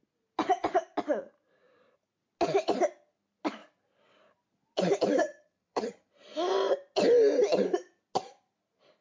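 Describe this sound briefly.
A boy coughing with a bad cough: repeated fits of coughing, about a dozen short bursts in clusters with brief pauses between them.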